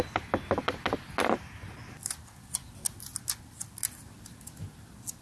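Light clicks and taps of a small metal chainsaw carburetor cover plate being handled on a wooden board: about half a dozen quick taps in the first second and a half, then fainter scattered clicks as the pump diaphragm is lifted off and handled.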